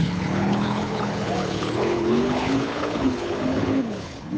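Formula Offroad hill-climb buggy's engine revving hard as it claws up a steep dirt slope, the pitch rising and falling with the throttle. Near the end the revs drop sharply and climb straight back up.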